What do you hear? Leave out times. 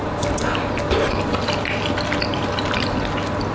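A person chewing a mouthful of minced-meat bobotie with rice.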